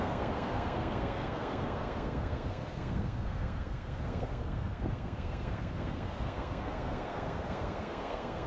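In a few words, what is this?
sea waves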